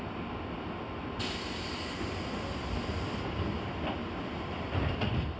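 Inside a JR East 201 series electric commuter train standing at a platform: a steady low rumble, with a sudden high hiss that starts about a second in, eases off and stops near the end, and a few low thumps just before it stops.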